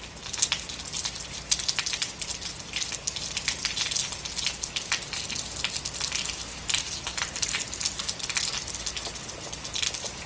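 Steady rain falling, with many close drops pattering and dripping over a low, steady rumble.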